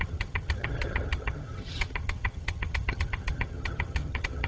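Rapid faint ticks, about five a second, from the scroll button of an OBDPROG MT601 handheld odometer-correction tool pressed over and over to step down a menu list.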